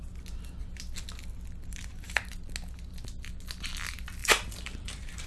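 Plastic packaging crinkling and crackling as it is pulled off a new webcam: irregular small crackles, with a sharper snap about four and a half seconds in.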